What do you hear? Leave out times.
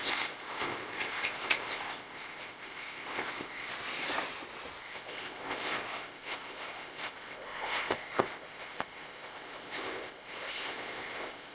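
Nylon rustling of a down sleeping bag and clothing as a person dresses on a sleeping pad, pulling on trousers and down booties.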